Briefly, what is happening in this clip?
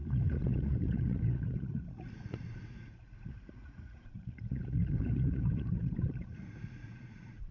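Scuba breathing through a regulator underwater: a soft hiss on each breath in.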